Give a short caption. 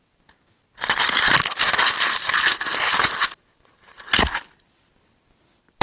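Handling noise on an action camera.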